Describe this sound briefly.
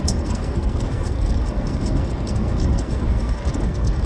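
Steady road and engine rumble inside the cabin of a car moving at highway speed, with a few faint clicks.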